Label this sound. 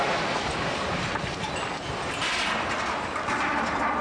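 building demolition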